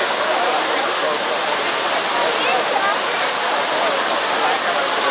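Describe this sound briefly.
Trevi Fountain's water cascading into its basin: a steady rushing of falling water, with a crowd of people talking.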